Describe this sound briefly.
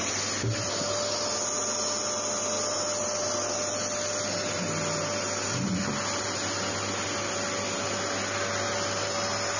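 Vacuum cleaner running steadily with a high airy whine and a constant hum, its hose nozzle sucking at a cat's fur.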